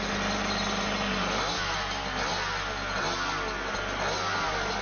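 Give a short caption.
Suzuki RG400 Gamma's two-stroke square-four engine running at idle on its stand, its pitch shifting a few times.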